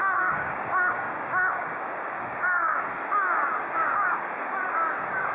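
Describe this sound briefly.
A group of large-billed crows (jungle crows) calling over and over in short caws. Some calls come singly and some in quick overlapping runs from several birds.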